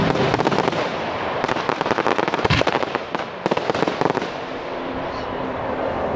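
Fireworks going off: a rapid, uneven run of sharp pops and cracks from bursting shells, thinning out after about four and a half seconds.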